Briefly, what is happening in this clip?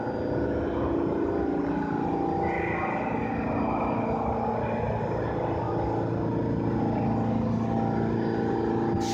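R46 subway train in an underground station, its motors and equipment running with a steady hum and a few held tones as it stands or creeps along the platform.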